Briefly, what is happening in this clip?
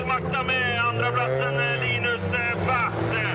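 Rallycross cars' engines running hard, the pitch climbing and dropping as the drivers rev and change gear through the corners.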